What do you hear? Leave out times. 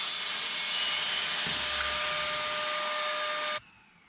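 Makita circular saw cutting through plywood with a vacuum drawing dust from its dust port, a loud steady whine.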